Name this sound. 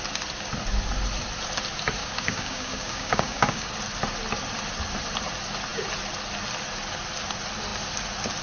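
frying onions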